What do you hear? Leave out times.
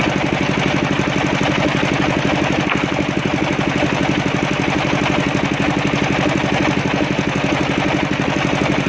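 Homemade engine-driven table circular saw running steadily while ripping coconut-wood planks. The engine drone holds level, and a high hiss from the blade cutting drops away and returns a few times as boards are fed through.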